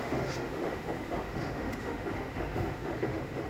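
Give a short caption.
Grizzly River Run raft ride's lift conveyor clattering steadily as the raft is carried up the lift hill.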